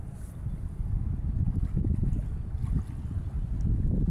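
Wind buffeting the microphone in irregular gusts over water rushing and splashing around a foam board and a sea turtle carcass being towed on a rope.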